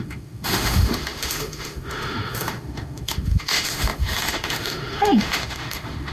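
Tissue paper and a small plastic bag crinkling and rustling as earrings are unwrapped by hand, with scattered small clicks and a sharper tap a little after three seconds in.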